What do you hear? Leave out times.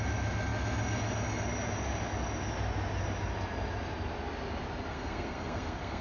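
NIR 111 Class diesel locomotive, with its EMD two-stroke engine, hauling a train of ballast hopper wagons past.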